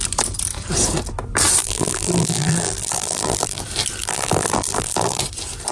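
Tangled costume jewellery being handled: beads and metal chain clicking against each other and a ribbon rustling as a beaded necklace is pulled apart, in many short clicks and rustles that get busier about a second in.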